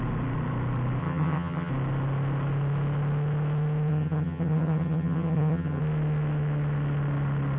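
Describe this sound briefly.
Engine of a moving road vehicle heard from on board, a steady hum whose pitch slowly rises and falls with speed.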